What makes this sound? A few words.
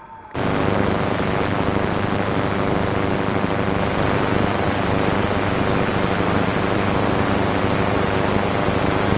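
static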